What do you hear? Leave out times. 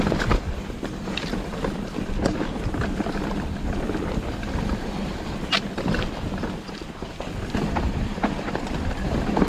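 Mountain bike riding down a dirt trail: wind rushing over the microphone and tyre noise, with frequent short knocks and rattles from the bike over bumps.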